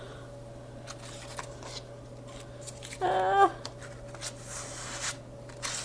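Paper index cards being handled and rubbed with paint: short rustling and scraping strokes over a steady low hum. A brief hummed voice sound comes about three seconds in.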